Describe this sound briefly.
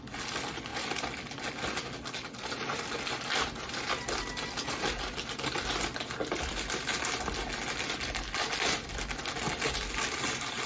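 A plastic mailing package being crinkled and torn open by hand: a continuous rustle with sharp snaps now and then.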